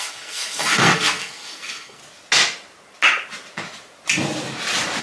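Handling noises from products and packaging being picked up and set down on a table: a few separate knocks and clatters, the loudest about a second in, with some rustling near the end.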